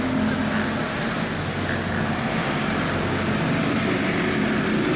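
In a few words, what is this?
engine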